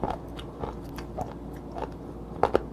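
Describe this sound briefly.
Close-miked chewing of a mouthful of seafood.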